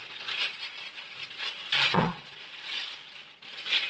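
Clear plastic bag crinkling and rustling as the pressure washer's spray gun is unwrapped by hand, with sharper crackles about two seconds in and again near the end.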